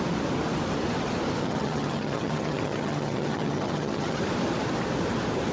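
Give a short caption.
Whitewater of a large river rapid.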